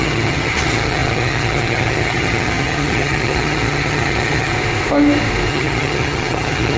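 Steady low kitchen hum with a light hiss, broken by one short louder sound about four and a half seconds in and a faint click a little later.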